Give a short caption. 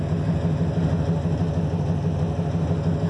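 Engine of a square-body Chevrolet dually pickup idling steadily.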